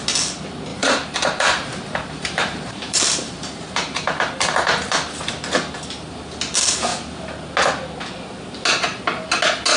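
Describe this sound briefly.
Small screwdriver removing screws from a DJ controller's circuit board: irregular light clicks, taps and short scrapes of the bit on the screw heads and of small metal screws being handled.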